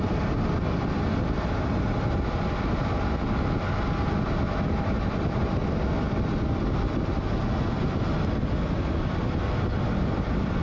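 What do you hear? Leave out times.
Adventure motorcycle riding on a dirt road: the engine running steadily under way, its tone wavering a little, under a constant rushing noise.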